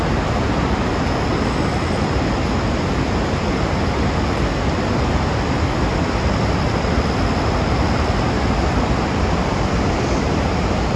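Steady, unbroken rush of a large waterfall.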